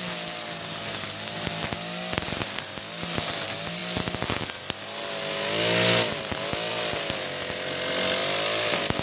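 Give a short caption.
Backpack brush cutter with an Ogawa GX35 four-stroke engine running under load, its revs rising and falling over and over as the throttle is worked, while the spinning nylon line cuts grass.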